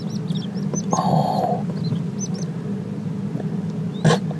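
Button quail chicks giving faint, very high, short peeps in a few quick clusters. A single sharp click, the loudest sound, comes near the end.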